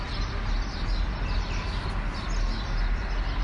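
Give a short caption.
Many small birds chirping over a steady low rumble.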